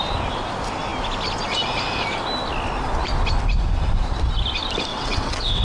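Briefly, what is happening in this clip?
Small birds chirping on and off.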